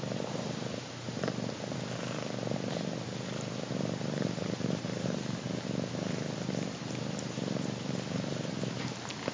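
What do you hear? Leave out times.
A mother cat purring steadily while her kittens nurse against her, with faint light clicks over the purr.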